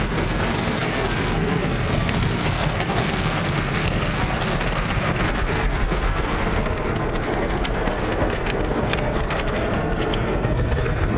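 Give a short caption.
A Ryko SoftGloss XS 2 automatic car wash at work: red foam brushes scrub across an SUV's body and windows while water sprays down, heard from inside the cabin as a steady wash noise over a low rumble.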